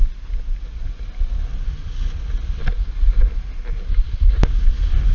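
Wind buffeting the microphone of a helmet-mounted camera: an uneven, gusty low rumble, with a sharp click about four and a half seconds in.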